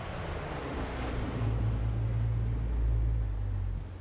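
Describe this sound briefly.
Wind buffeting the microphone and water rushing along the hull of a moving fishing boat, over the steady low hum of its outboard engine.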